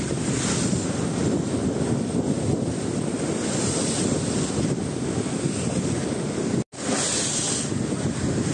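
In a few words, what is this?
wind and waves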